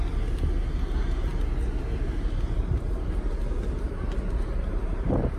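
Wind buffeting the phone's microphone on an open ship deck: a steady, rough low rumble that rises and falls slightly, with a brief sharper sound about five seconds in.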